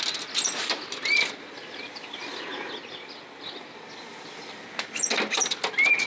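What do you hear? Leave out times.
Tufted titmouse fluttering against a glass door: bouts of wing flaps and sharp taps and scratches on the glass, with a few short high squeaky notes among them.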